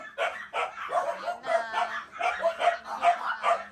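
Small dogs barking and yipping excitedly, short sharp barks coming about three a second.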